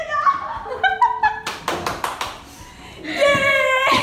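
Young women's voices laughing and shrieking without words, with a quick run of hand claps about two seconds in and a long, high held shout near the end.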